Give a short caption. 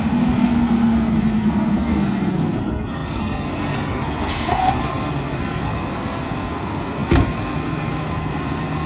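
Autocar ACX side-loader garbage truck running as its automated arm lifts and dumps a recycling cart, with a whining engine and hydraulics.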